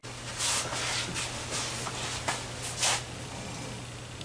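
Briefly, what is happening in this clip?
Soft handling sounds at a floury kitchen counter: a few light taps and rustles as a round of dough is laid into a plastic hinged pie press and filling is spooned in, over a steady hum.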